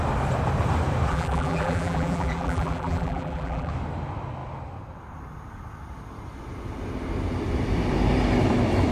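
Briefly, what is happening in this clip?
GM 071 class diesel-electric locomotive passing with a loaded steel train: its EMD two-stroke engine hums strongly.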